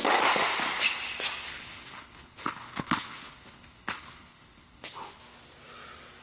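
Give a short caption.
Tennis serves in an echoing indoor tennis hall.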